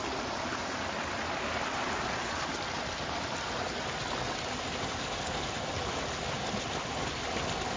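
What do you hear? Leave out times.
Irrigation water running along a concrete channel and pouring over a small concrete spillway.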